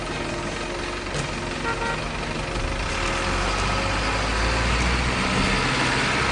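Diesel truck engine sound, running steadily with a low rumble that builds up somewhat partway through as the loaded RC dump truck pulls away.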